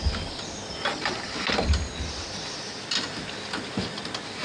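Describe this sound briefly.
Plastic lid of a large wheeled waste container knocking and scraping as it is pushed open from inside, with irregular bumps and rustling as someone moves and stands up inside the bin.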